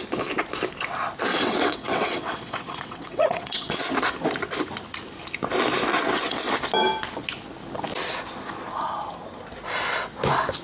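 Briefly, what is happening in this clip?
Close-miked chewing and wet mouth sounds of someone eating braised sheep's head meat, with sticky handling noises and occasional sharp clicks as the meat is pulled off the bones by hand.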